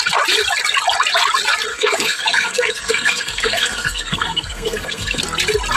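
Water splashing and trickling as a large fish is rinsed by hand in shallow water over rock, with irregular small splashes and drips.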